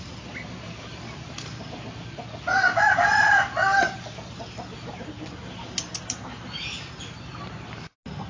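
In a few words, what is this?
rooster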